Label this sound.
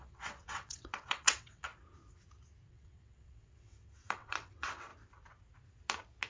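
plastic bag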